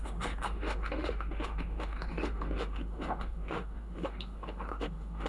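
A person chewing and biting food close to the microphone: irregular small crunches and mouth clicks, a few every second.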